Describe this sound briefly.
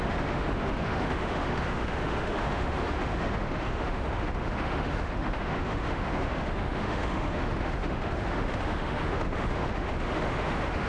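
J-2X liquid-hydrogen/liquid-oxygen rocket engine in a static test firing: a steady, unbroken rumbling noise, heaviest in the low end, with no change in level.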